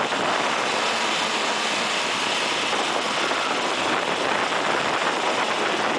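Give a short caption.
Onboard sound of a 1980 Ford Fiesta SuperSport driving a circuit lap: the engine running steadily, largely covered by loud wind and road rush on the low-mounted microphone.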